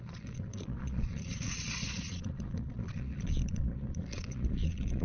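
Spinning reel being cranked in short spells, its gears whirring, with scattered clicks and handling knocks over a steady low rumble.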